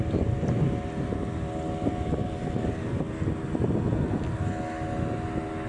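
A boat engine running steadily, with wind buffeting the microphone.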